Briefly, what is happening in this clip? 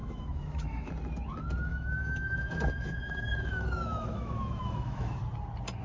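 A siren wailing.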